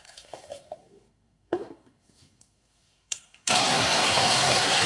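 Water poured into a steel mixer-grinder jar, then a knock and a click as the jar is closed; about two thirds of the way in, the electric mixer grinder switches on and runs loud and steady, wet-grinding chopped onion, tomato and spices into a paste.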